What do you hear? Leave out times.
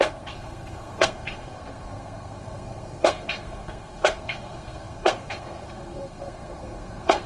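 Marching band percussion clicking time, like drumsticks struck on rims or together.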